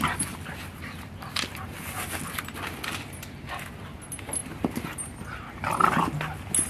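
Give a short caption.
Pit bull puppies play-wrestling, with scattered short whines and yips.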